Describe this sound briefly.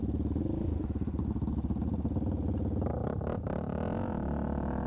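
Yamaha Raptor 700 ATV's single-cylinder four-stroke engine running under throttle on a trail ride.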